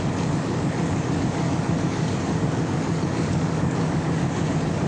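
Diesel locomotive engine idling, a constant low drone.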